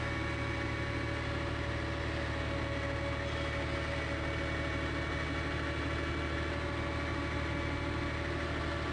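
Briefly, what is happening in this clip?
Fiat 1180 DTH tractor's six-cylinder diesel engine running steadily under load while pushing snow, heard from inside the cab.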